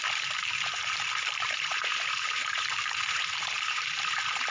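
Water trickling steadily, a continuous running-water hiss dotted with many small drips and splashes.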